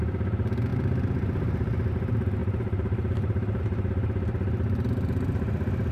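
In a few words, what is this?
ATV engine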